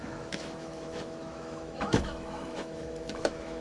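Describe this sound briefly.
A steady low hum of several even tones, with a few light knocks and clicks over it.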